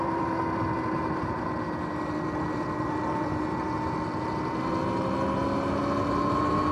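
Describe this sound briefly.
Electric dirt bike's motor whining as it rides along, its pitch rising and falling slowly with speed, over a steady rush of wind and tyre noise.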